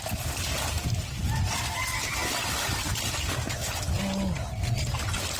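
Hands sloshing and squelching through shallow muddy water, rustling water hyacinth leaves, with many short splashes and crackles throughout.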